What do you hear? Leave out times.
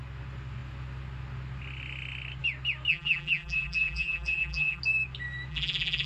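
Canary singing in several bursts of rapid rolling trills and quickly repeated notes.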